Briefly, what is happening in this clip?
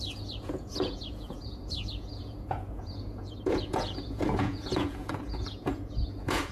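A small bird chirping over and over, short falling chirps, while leaves rustle and knock as they are handled and pushed into a plastic food processor bowl. Several sharp knocks stand out.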